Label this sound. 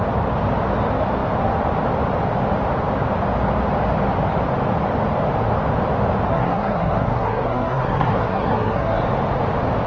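ambient noise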